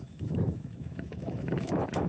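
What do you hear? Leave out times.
Mountain bike descending a dirt trail: tyres rolling over dirt and roots with the chain and frame clattering over the bumps, against a low wind rumble on the microphone.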